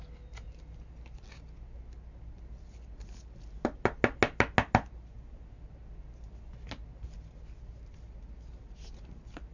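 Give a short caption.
Hands handling trading cards and plastic card sleeves and holders: scattered light clicks and rustles over a steady low hum.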